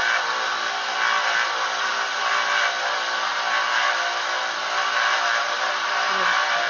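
Small 1x30 bench belt sander running steadily while a sword blade is held against the moving belt to grind its edge.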